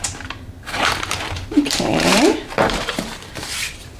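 Cardboard shipping box being pulled open by hand: a few short tearing and crackling bursts of packaging, with a brief rising hum of a voice about two seconds in.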